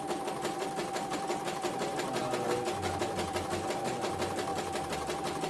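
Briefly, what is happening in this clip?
CNY computerized embroidery machine stitching a design in the hoop: a fast, even run of needle strokes over a steady motor whine. It runs without stalling after being repaired from a total jam.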